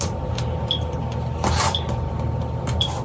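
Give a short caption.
Fingers pressing and tucking pastry dough into a fluted metal tart tin: faint, scattered taps and soft rustles over a steady low hum.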